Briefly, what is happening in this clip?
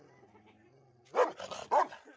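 Large chained dog barking aggressively.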